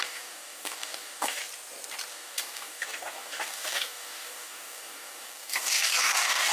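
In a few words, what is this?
pouring water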